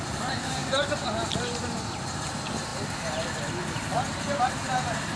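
Steady low drone of the 140-ton railway breakdown crane's diesel engine running while it holds a loaded wagon aloft during a load test, with workers' voices calling faintly now and then.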